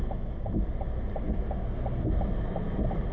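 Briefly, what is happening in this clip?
In-cabin road noise of a 2020 Toyota Corolla driving on a wet road.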